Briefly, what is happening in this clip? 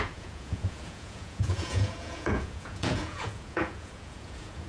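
Wooden knocks and clunks as a board and bench fittings are handled and set in place on a hardwood workbench.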